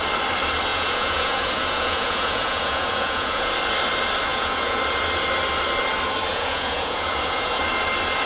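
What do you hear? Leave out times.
Handheld hair dryer running steadily, a steady whine over the rush of air, its stream blowing wet acrylic paint across a canvas.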